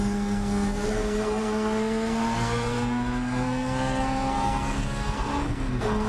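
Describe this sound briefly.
A 1982 Mazda RX-7's 13B rotary engine racing at high revs, heard from inside the stripped cabin. Its pitch holds steady for long stretches, falls sharply several times and climbs again as the car accelerates.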